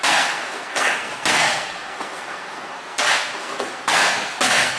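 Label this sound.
punches and kicks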